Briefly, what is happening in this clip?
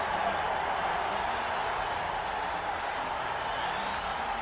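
Basketball arena crowd making a loud, steady din, with no single voice standing out.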